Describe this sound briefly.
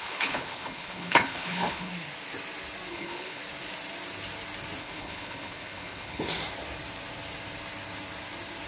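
Marinated chicken pieces sizzling as they are sautéed in a stainless steel pot, with a wooden spatula stirring and knocking against the pot.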